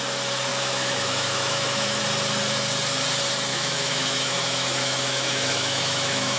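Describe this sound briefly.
Electric disc sander with a 240-grit disc running and rubbing across a row of end-grain wood samples held in a sliding jig. The motor hums steadily.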